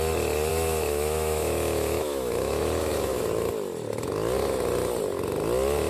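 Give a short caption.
Stihl 070 two-stroke chainsaw ripping lengthwise through a large pine log under heavy load, its engine pitch continually rising and falling as the chain cuts.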